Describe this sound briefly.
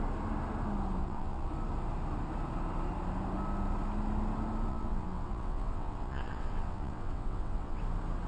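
Steady engine hum and road noise from inside a moving car, the engine's pitch easing slightly up and down.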